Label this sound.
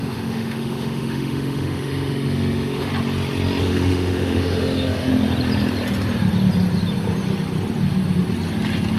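engine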